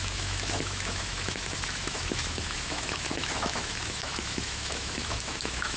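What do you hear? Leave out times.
Steady rain falling, an even patter with many separate close drops ticking and a few louder drops now and then.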